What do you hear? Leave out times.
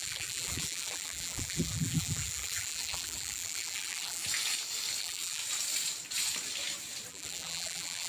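Water from a hose spraying onto a red Brahman cow's wet coat, a steady hiss throughout.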